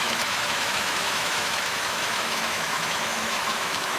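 HO-scale freight train rolling past: a steady hiss and rumble of the cars' wheels running on the model track.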